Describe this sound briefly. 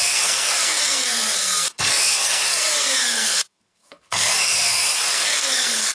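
Electric miter saw running and cutting across hardwood boards, in several short stretches that break off abruptly.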